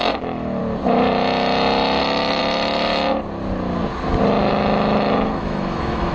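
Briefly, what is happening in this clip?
2019 Ford Mustang GT's 5.0-litre V8 through its active exhaust with a Steeda X-pipe, accelerating hard. The pitch climbs and drops back briefly at each of three upshifts.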